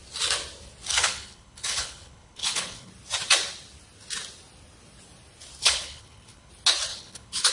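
A lemon being zested on a hand grater: about a dozen short, raspy scrapes, one every half second to second, with a pause of over a second past the middle.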